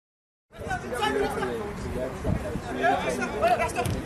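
Silence, then about a second in the match sound cuts in: indistinct voices of players and people at the pitch side calling and chattering over a football match, with a single sharp thud about two and a half seconds in.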